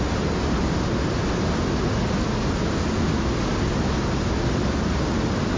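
White water of the Seti River rushing through a narrow rock gorge: a loud, steady churning noise with no breaks.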